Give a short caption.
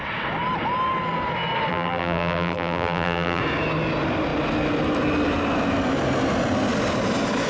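Two Airbus A340 airliners and smaller escorting aircraft making a low formation flyover.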